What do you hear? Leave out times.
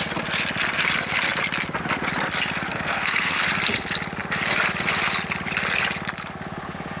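A small engine runs steadily while oyster shells clatter and rattle as buckets of them are tipped onto a conveyor.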